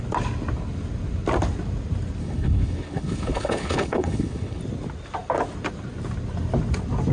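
Split firewood pieces clunking against one another as they are pulled from stacks and tossed into a trailer and a pickup bed: irregular wooden knocks a second or two apart over a low steady rumble.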